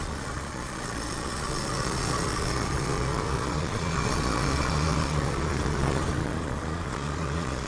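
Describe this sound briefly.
KTM Duke 250's single-cylinder four-stroke engine running under way, the revs climbing and falling with the throttle.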